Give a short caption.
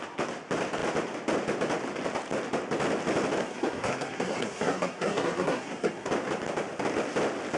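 Firecrackers and fireworks of a fire lion going off in a dense, unbroken barrage of rapid bangs and crackles.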